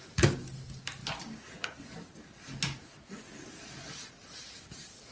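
Paper towel handled against a plastic CRT monitor case: a few sharp clicks and light taps with faint rustling, the wiping having eased off.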